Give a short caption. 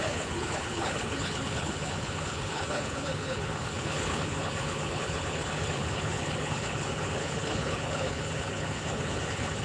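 A river ferry's engine running steadily underway, a continuous drone heard from inside the passenger deck, with passengers talking over it.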